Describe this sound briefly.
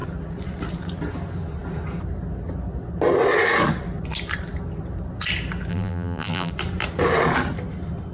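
Kitchen preparation sounds: a few short splashy pours of liquid and sharp clinks of bowls and utensils, spaced out over a steady low hiss.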